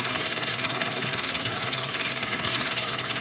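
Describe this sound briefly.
Small gas-fired model steam engine running steadily with no load, a fast, even beat that doesn't let up, while it is being run in.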